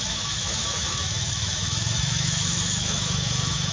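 Steady outdoor ambience: a low rumble that swells a little about halfway, under a thin, steady high-pitched whine.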